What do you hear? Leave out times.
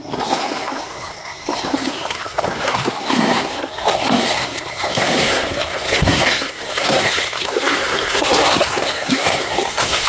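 A big hooked rohu splashing and thrashing at the water's surface as it is played in on a rod.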